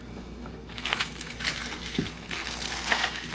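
Crinkling of a small plastic bag of candy beads being picked up and handled, in irregular crackly bursts starting about a second in.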